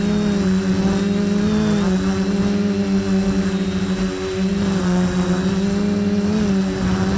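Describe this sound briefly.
The four brushless motors and propellers of a DJI F450 quadcopter are humming loudly, heard close up from the camera on board. The pitch dips and rises several times as the throttle changes.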